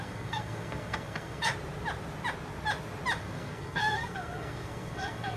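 Rose-ringed parakeet giving a run of short, sharp squawks that slide down in pitch, two or three a second, then a longer call about three and a half seconds in and two more short squawks near the end.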